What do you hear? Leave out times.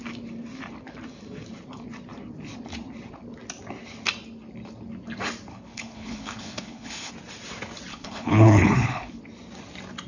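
A man chewing a mouthful of soft sub sandwich close to the microphone.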